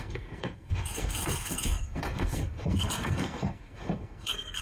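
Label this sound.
spoon and glass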